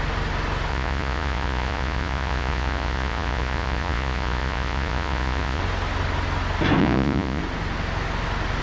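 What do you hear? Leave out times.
Tractor engine running steadily at idle.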